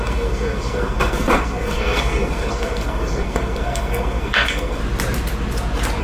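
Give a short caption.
Trading cards and foil packs being handled on a table.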